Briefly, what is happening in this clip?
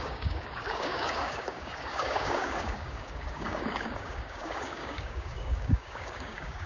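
Water splashing and sloshing around a wader's legs as he walks through a shallow river, over the rush of the current.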